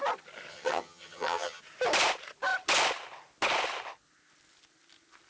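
Kuvasz dogs barking: about seven loud barks in quick succession, which stop suddenly about three and a half seconds in.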